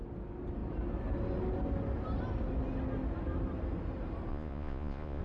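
Indistinct voices of people talking over a steady low rumble, slowly growing louder; no firework bangs.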